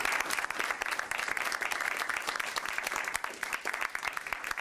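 A small audience applauding, with the clapping thinning into separate claps near the end.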